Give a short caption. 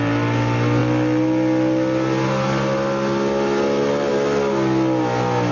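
Pickup truck's engine at full throttle pulling a weight-transfer sled.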